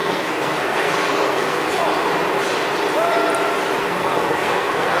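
Steady background noise with faint voices in it, with no distinct sound event.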